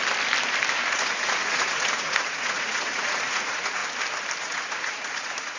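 Concert audience applauding, a dense steady clapping that fades out gradually over the last few seconds.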